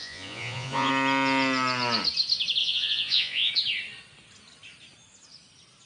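A cow moos once, a long low call that swells in and cuts off about two seconds in, over birds chirping and twittering, with a quick run of rapid chirps around two and a half to three and a half seconds in.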